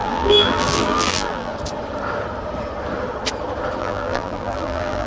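Hero Honda Super Splendor motorcycle's single-cylinder four-stroke engine running steadily while riding along a dirt lane, heard up close from the pillion seat. A brief rush of noise about half a second in and a few sharp clicks from the ride.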